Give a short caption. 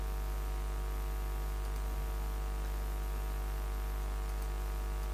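Steady low electrical mains hum with many evenly spaced overtones, with a few faint computer mouse clicks.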